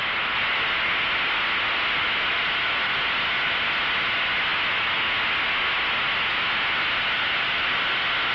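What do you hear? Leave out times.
RC model airplane's motor and propeller running in flight, heard from the onboard camera as a steady hiss of wind and prop wash with a whining drone over it.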